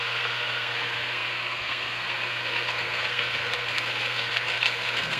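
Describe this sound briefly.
Diced sponge gourd sizzling in a wok over a wood fire, a steady hiss over a low hum.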